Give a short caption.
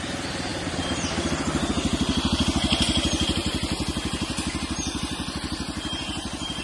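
Roadside ambience.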